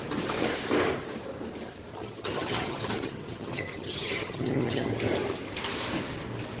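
A large refrigerator being rocked and shifted across a tiled floor by hand, its base scraping and bumping, with a sharp knock about a second in.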